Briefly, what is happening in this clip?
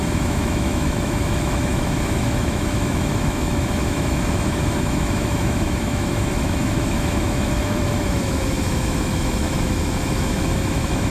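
Steady rush of wind and jet engine noise heard from a camera mounted on the underside of a Blue Angels F/A-18 Hornet in formation flight.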